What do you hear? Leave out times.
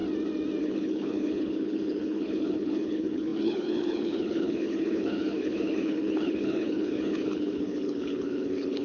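Traxxas TRX-4 crawler's 21-turn Titan brushed motor and gearbox whining steadily at crawling speed, the pitch shifting slightly with the throttle.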